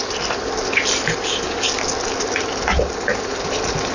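A wooden spatula stirs chicken pieces through a little simmering water and oil in a nonstick pan, giving wet squelches and scattered light taps and pops.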